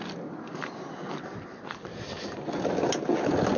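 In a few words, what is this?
footsteps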